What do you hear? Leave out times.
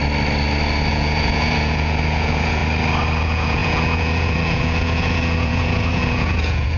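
Triumph Street Triple's 675 cc inline-three engine running steadily at low speed in town, with wind and road noise.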